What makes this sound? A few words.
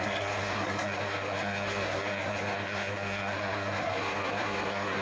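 metal lathe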